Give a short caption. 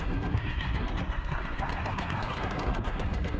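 Steady, loud rumble of a small fishing boat's outboard motor running, mixed with wind buffeting the microphone.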